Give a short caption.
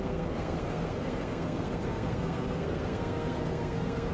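Claas Tucano 580 combine harvester's engine running.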